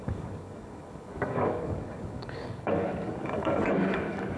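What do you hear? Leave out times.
Hand die stock cutting thread on a 1-inch pipe clamped in a vise: scattered clicks and a couple of short metallic squeaks as the handle is worked.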